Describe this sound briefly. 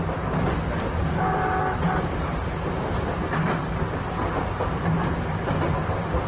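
Chichibu Railway electric train running along the line, heard from the front of the train: a steady low rumble with irregular clicks of the wheels over rail joints.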